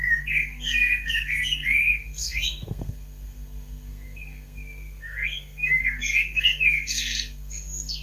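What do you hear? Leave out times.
Male common blackbird singing.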